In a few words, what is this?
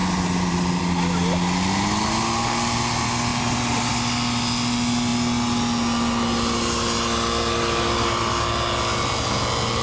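aircraft engine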